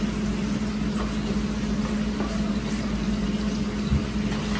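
Steady low hum and hiss, with faint handling of a small cardboard accessory box being opened and a soft knock about four seconds in.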